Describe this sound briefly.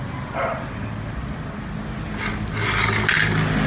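Steel bolts and a socket wrench clinking as they are set down on a tile floor.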